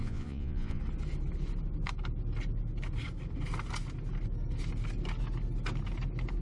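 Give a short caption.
Car driving on the road, heard from inside the cabin.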